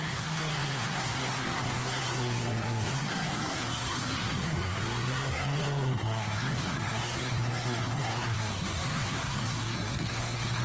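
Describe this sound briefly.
Engines of full-size demolition derby cars revving hard. Their pitch rises and falls again and again over a steady, loud din.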